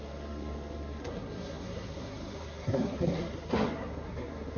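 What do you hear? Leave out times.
Clark forklift engine running steadily while it moves and sets down a hydroseeder unit.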